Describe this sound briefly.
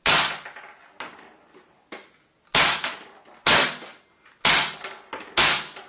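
Tokyo Marui H&K USP gas blowback airsoft pistol firing a long string of single shots, each a sharp crack of gas and the slide cycling.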